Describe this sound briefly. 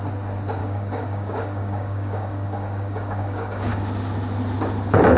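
Mendes 90 Bowlingo arcade pinsetter cycling with a steady motor hum and mechanical rattle as its deck picks up and resets the pins.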